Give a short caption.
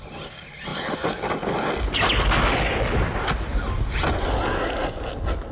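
Traxxas Maxx V2 RC truck's electric motor whining up and down in pitch as the throttle is blipped during a jump.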